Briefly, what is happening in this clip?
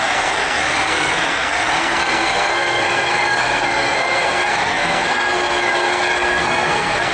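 Angle grinder with a cutting disc running at speed, a steady high whine whose pitch dips briefly a few times as it comes under load.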